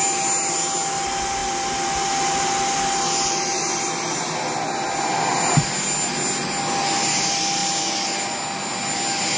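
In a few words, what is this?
vacuum cleaner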